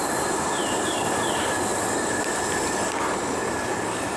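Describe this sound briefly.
Outdoor ambience.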